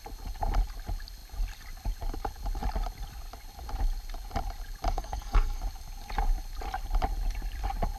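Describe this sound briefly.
Underwater sound from a submerged camera.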